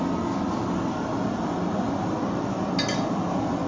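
Steady roar of a forge running while steel is reheated, with a single sharp metallic clink about three seconds in.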